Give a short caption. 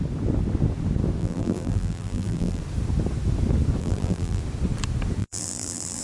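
Wind buffeting the microphone in uneven low gusts.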